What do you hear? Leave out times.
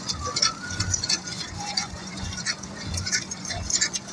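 Irregular light clinks and rattles over a faint steady engine hum, from a tractor-drawn bitumen sprayer at work on a gravel road surface.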